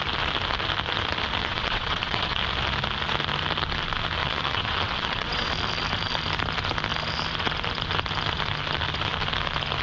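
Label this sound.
rain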